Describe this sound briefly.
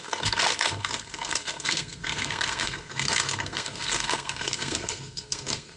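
Thin clear plastic bag crinkling and rustling in the hands as it is opened and rubber model-car tyres are pulled out of it.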